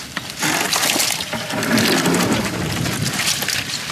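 Wet mesh fish-trap net being shaken out into the bottom of a plastic boat, with the catch dropping onto the hull: an irregular run of crackling, rustling, splashing and slapping, loudest about two seconds in.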